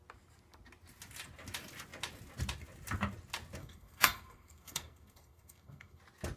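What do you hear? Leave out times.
Scattered metallic clinks and knocks from a floor jack and a Jeep Wrangler LJ's rear axle and coil spring as the axle is lowered.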